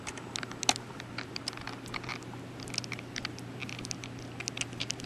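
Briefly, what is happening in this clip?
Underwater in a fish pond.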